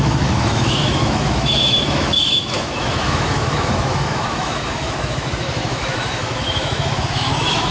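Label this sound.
motorcycle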